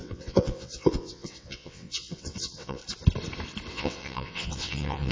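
Beatboxing into a handheld microphone: sharp mouth pops and clicks in an uneven rhythm, turning into a denser rattle of rapid clicks about halfway through.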